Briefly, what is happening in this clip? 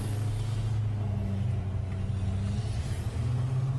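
2020 Chevrolet High Country's L5P Duramax 6.6 L V8 turbo-diesel accelerating uphill, heard from inside the cab. The stock turbo gives a high whistle that climbs and falls several times with the throttle over the engine and its tuned, deleted 5-inch straight-pipe exhaust. The aftermarket engine-bay piping brings the whistle out.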